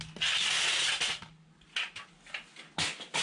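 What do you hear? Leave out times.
Handling noise from a metal-framed mesh panel.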